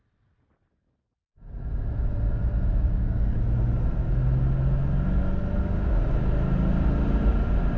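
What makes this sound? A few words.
diesel engine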